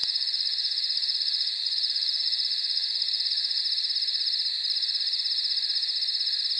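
Night-time chorus of crickets: a steady, high-pitched rapid trill that dips briefly about one and a half seconds in and again about four and a half seconds in.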